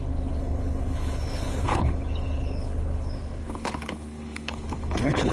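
Cargo floor board of a Mazda CX-30 boot being handled and lowered over the spare tire well: one sharp knock about one and a half seconds in, then two light clicks about three and a half seconds in, over a steady low hum.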